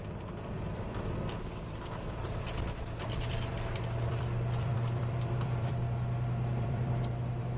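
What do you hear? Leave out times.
Volvo B9TL bus diesel engine heard from the passenger cabin on the move, its note stepping up and down through the gear changes. Short hisses of compressed air are heard now and then; the bus makes these frequent air-release noises.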